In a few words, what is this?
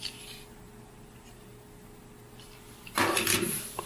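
toy car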